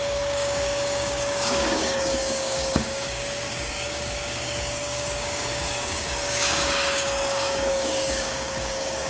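Fujihama wet-and-dry vacuum running steadily, a rushing suction noise with a steady motor whine whose pitch sags slightly now and then as a clear plastic deep-cleaning nozzle is pressed and drawn across soapy, dampened sofa fabric to suck up the liquid. A small click about three seconds in.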